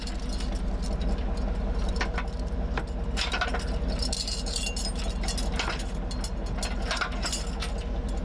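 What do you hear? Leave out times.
Trailer safety chains clinking and rattling in irregular bursts as they are hooked to a pickup truck's hitch, over the steady low hum of the truck's engine idling.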